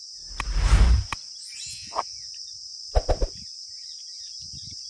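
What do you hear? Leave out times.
Steady, high-pitched chorus of insects buzzing without a break.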